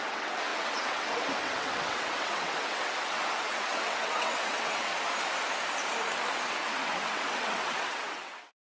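River water running steadily over a shallow, rippling bed, an even rushing noise that fades out about eight seconds in.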